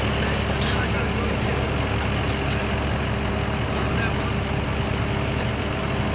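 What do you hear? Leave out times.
Work truck engines running steadily at low speed.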